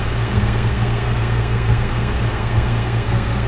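Steady low hum with an even background hiss, unchanging throughout: room and equipment noise such as a fan or electrical hum.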